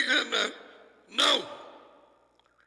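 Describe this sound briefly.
A man talking into a headset microphone.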